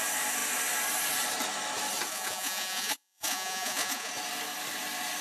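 Automatic e-liquid filling and capping machine running steadily: a constant mechanical hum and clatter, with a short hiss repeating about every two and a half seconds. The sound cuts out completely for a moment a little past halfway.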